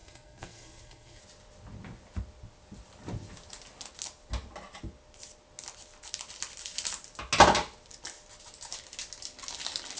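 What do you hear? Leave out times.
A trading-card pack wrapper crinkling and tearing as it is cut open with scissors and pulled apart.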